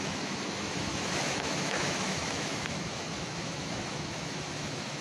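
Cyclone storm wind and rain making a steady rushing hiss, which swells a little about one and a half seconds in.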